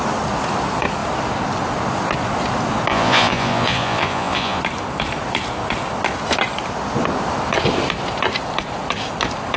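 Hatchet chopping down along an upright seasoned hazel bow stave on a log block: sharp wooden knocks, a few spaced strokes at first, then about three strokes a second from about two and a half seconds in.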